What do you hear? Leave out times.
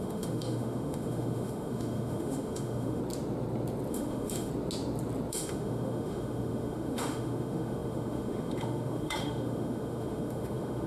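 Boiled shrimp and crab shells being peeled and picked apart by hand.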